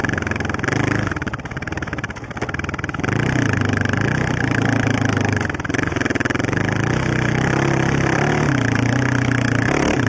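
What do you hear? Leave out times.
Honda TRX700XX sport ATV's single-cylinder four-stroke engine, fitted with an FMF exhaust, running under throttle with its pitch rising and falling as the rider works the throttle.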